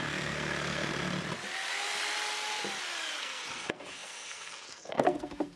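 Corded power saw cutting through half-inch plywood, finishing the cut about one and a half seconds in. Its motor then winds down with a falling whine, and a few knocks and clatter follow near the end as the cut-out plywood disc is lifted free.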